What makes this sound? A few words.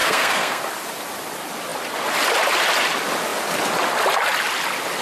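ocean waves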